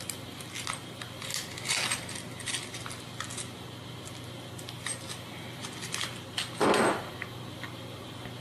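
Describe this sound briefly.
Small metal screws and nuts clicking and jingling in a small plastic bag as it is handled, with some plastic crinkling.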